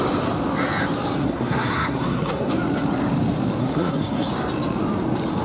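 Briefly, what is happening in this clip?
Crows cawing now and then over a steady outdoor background, with the soft hiss of dry powdered feed poured from a metal can into a plastic tub.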